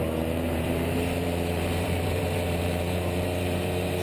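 Paramotor engine running steadily at high throttle, with propeller and wind noise; its pitch edges up in the first half-second and then holds.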